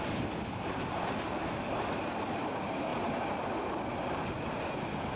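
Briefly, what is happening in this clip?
Bangladesh Railway diesel-electric locomotive passing close through a station without stopping.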